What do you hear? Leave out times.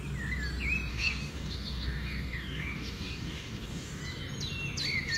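Several birds chirping and singing, with quick trills and short rising and falling whistles throughout, over a faint low steady hum.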